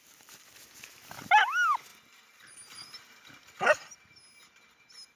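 Dog vocalizing: a short whining yelp that rises and falls in pitch, then about two seconds later a single sharp bark.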